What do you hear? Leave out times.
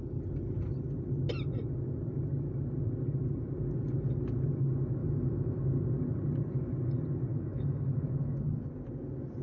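A car driving along a road, heard from inside the cabin.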